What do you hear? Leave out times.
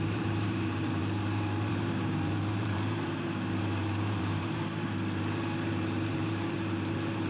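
Diesel engines of farm tractors at full load pulling a weight-transfer sled.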